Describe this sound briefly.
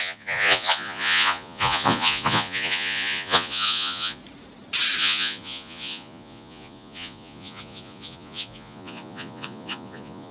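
Hands working pastry dough, a plastic piping bag and a plastic mooncake mold.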